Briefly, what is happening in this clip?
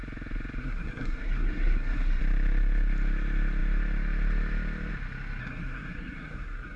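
2020 KTM 350XC-F's single-cylinder four-stroke engine running under the rider, its engine speed rising and falling with the throttle along a trail.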